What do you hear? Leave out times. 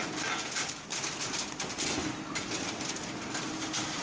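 JCB backhoe loader demolishing concrete.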